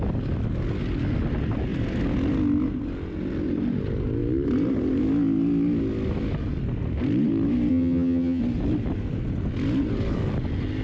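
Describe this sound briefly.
Motocross dirt bike engine under hard riding, heard from a helmet camera: revving up and easing off again and again as the rider accelerates, shifts and rolls off the throttle. The pitch rises and falls many times.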